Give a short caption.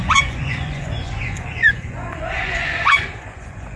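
Indian ringneck parakeets calling.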